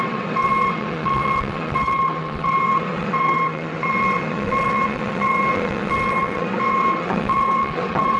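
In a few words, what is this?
wheel loader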